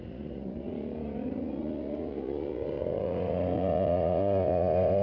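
Radio-controlled model airplane's engine running at high power, rising in pitch from about half a second in and growing steadily louder as the plane comes closer.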